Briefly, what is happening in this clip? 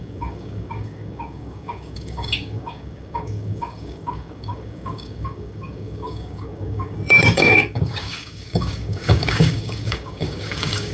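Hands working raw pork slices on a ceramic plate: soft, wet handling noises broken by clinks and knocks of the plate.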